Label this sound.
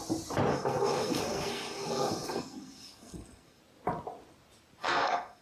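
hose reel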